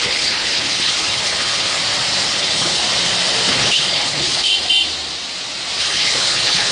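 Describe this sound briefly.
Very heavy rain pouring down on a flooded road, with cars hissing past on the wet tarmac.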